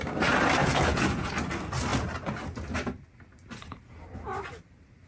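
Rustling and tapping for about three seconds, then quieter, with a faint short cat call near the end.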